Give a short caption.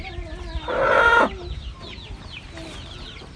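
A young cockerel squawking in distress while held down for caponization.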